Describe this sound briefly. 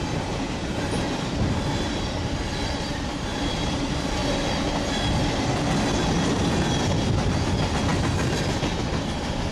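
Long freight train of hopper cars rolling past at close range: a steady rumble and clatter of steel wheels on the rails.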